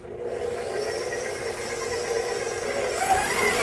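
Electric motor of a tilt-head stand mixer running steadily as it beats the cannoli dough after red wine is added, then cutting off at the end once the dough is mixed.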